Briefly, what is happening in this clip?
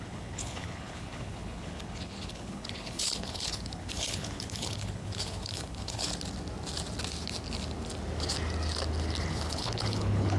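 Light rustling and crinkling of ribbon and plastic being handled, with scattered small clicks.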